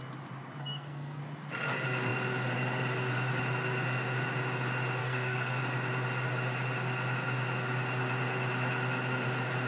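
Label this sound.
RC truck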